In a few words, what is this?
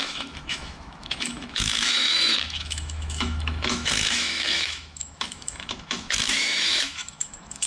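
power tool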